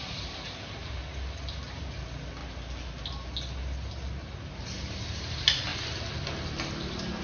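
Battered banana slices frying in hot oil in a wok, a steady sizzle, with one sharp tap about five and a half seconds in.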